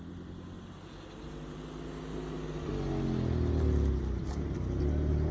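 Ute engine running as the vehicle drives up and past on a dirt track, growing louder as it nears and is loudest as it goes by close, the engine note rising about halfway through.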